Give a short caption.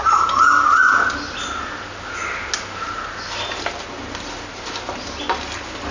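Cut ash gourd pieces being tipped from a steel bowl into a pressure cooker: soft knocks and a few sharp clicks of the bowl and pieces against the pot.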